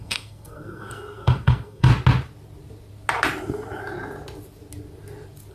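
Steel tweezers clicking and tapping against a disassembled brass lock cylinder as its pin chambers are probed, in a few irregular sharp clicks, two pairs close together near the middle.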